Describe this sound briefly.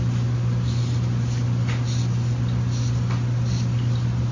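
Pencil lead scratching on drawing paper in short, irregular strokes as lines are drawn, over a steady low hum.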